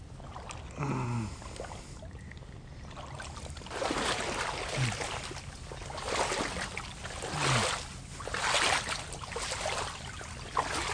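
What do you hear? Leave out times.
A person wading through shallow water among mangrove roots.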